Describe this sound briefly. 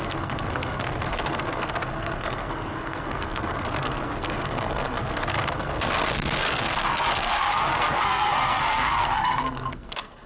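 Car's road and engine noise heard from inside while driving.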